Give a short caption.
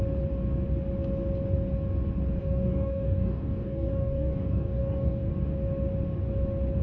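Airliner's jet engines running at taxi power, heard inside the cabin: a steady whine over a low rumble as the plane rolls onto the runway.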